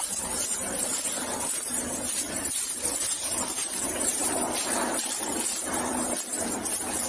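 Steady rustling and scuffing of footsteps through dry leaf litter, with clothing and leash rubbing against a body-worn camera microphone.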